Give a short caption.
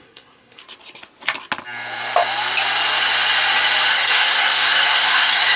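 Small clicks and knocks of hands at the milling machine.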